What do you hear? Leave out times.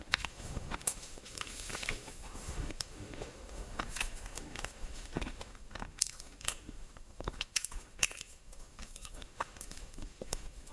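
Close-up eating sounds: sharp crisp crunches of bites and chewing into chocolate-coated snacks, repeated many times.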